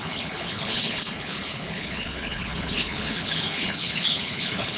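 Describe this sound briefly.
Budgerigars chirping and chattering: a stream of short, high chirps, fairly faint.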